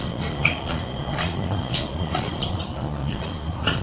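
Fingers mixing rice and curry on a metal thali: soft squishing with irregular small clicks where the fingers and food touch the plate, two sharper clicks about half a second in and near the end.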